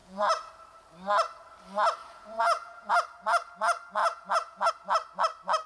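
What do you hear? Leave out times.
Canada goose call blown by a hunter: a run of about eighteen honks, each breaking from a low note into a higher honk. The notes start slow and spaced out.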